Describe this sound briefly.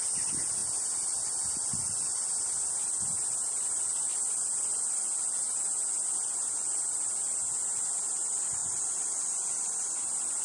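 Steady, high-pitched chorus of singing insects, a continuous hiss without breaks, with a few faint low buzzes now and then.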